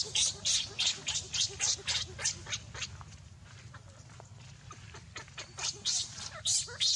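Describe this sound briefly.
Baby macaque crying in rapid series of short, high-pitched squeaks, in three bouts.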